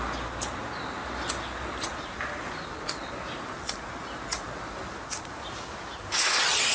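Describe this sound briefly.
Low background with a few faint ticks.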